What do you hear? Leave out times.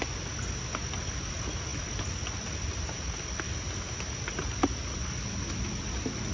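Steady rain falling.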